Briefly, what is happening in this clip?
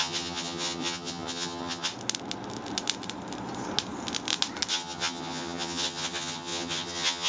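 Charcoal forge fire crackling with many sharp pops as sparks fly from the coals.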